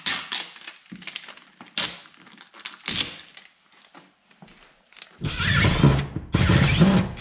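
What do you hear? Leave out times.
Tint film crackling and tearing as it is peeled off a car's door window glass, in repeated bursts with short pauses.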